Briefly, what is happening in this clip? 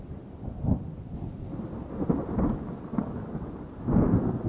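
Rolling thunder from a thunderstorm, rumbling low and swelling loud several times over a steady patter of rain.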